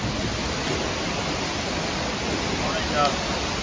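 A fast mountain river rushing steadily, with a brief faint voice about three seconds in.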